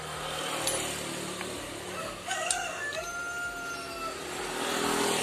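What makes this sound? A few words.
wrench, rooster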